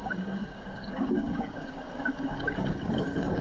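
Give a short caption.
Scuba diver breathing underwater through a regulator.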